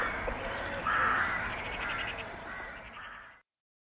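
Outdoor birdsong: small birds chirping in short high notes, with two louder, lower calls, one at the start and one about a second in. It fades out about three and a half seconds in.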